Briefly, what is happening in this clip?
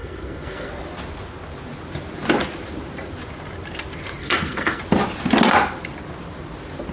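Scattered clicks, knocks and clatters of a plastic radio housing, its circuit board and metal hand tools being handled and set down on a wooden workbench.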